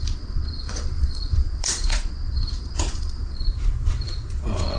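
A few sharp clicks and knocks as the stock intake parts of an Audi RS3 engine bay are unfastened and handled by hand, over a high, even chirping that repeats about twice a second.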